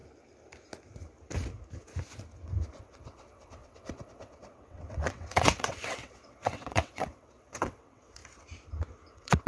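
Blu-ray case and its packaging being handled: irregular rustling, taps and clicks, busiest about five and a half seconds in, with one sharp click about nine and a half seconds in.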